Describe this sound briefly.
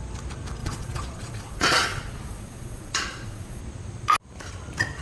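Steel kitchenware clinking and scraping: a metal spoon knocking against steel idli moulds and a steel plate as steamed idlis are lifted out. About seven separate clinks and scrapes.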